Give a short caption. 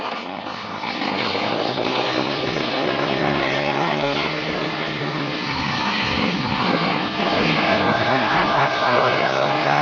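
Several dirt-track racing kart engines running hard at high revs, their pitch sweeping up and down as the karts pass close by and pull away around the oval.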